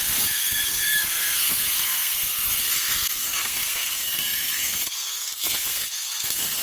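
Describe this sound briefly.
Makita DGA504Z 18 V cordless 125 mm angle grinder spins up and cuts through 3 mm cold-rolled steel plate with a cutting disc.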